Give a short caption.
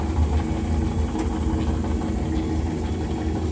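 Homemade belt-driven metal lathe running, its motor and spindle giving a steady low hum.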